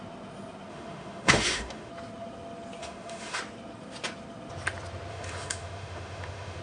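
A loud sharp knock about a second in, then several lighter clicks and taps as a DeWalt trigger bar clamp is handled and squeezed onto 2x4 boards, over a faint steady hum.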